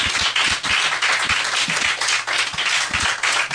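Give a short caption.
A small audience clapping: many overlapping hand claps of applause welcoming a speaker.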